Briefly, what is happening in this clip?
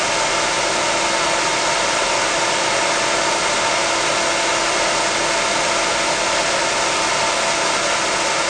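Titan TFD-12025H12ZP 120 mm PC cooling fan running steadily at 12 volts: an even rush of air with several faint steady tones over it.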